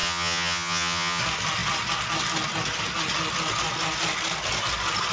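Battery-powered toy locomotive running at double speed on a plastic track: a steady small electric-motor whir with a fine rattle of wheels over the track.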